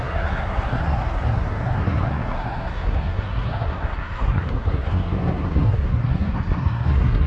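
Wind rushing over the microphone while riding a bicycle: a steady, loud rumble.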